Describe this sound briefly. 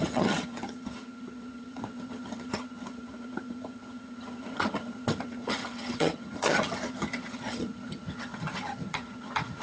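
Unboxing noises: scattered clicks, taps and rustles of a small cardboard box, packaging and plastic tool parts being opened and handled.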